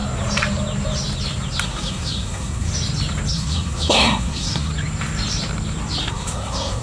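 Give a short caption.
A low steady hum with a few scattered clicks and faint chirps.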